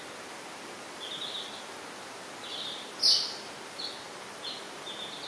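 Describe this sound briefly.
Baby chicks peeping.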